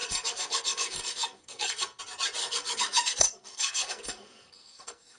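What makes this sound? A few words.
file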